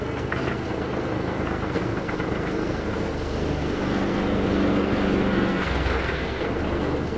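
A large bus's diesel engine running as heard inside the cabin during a slow drive. It gets louder, with a stronger hum, about halfway through.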